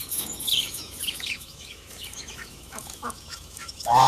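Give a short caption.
Budgerigars chirping softly, with many small clicks as they peck at bread and seed.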